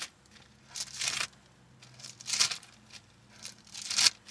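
Paper rustling in four short bursts about a second apart: pages being turned while a Bible passage is looked up.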